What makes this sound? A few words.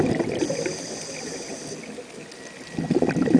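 underwater breathing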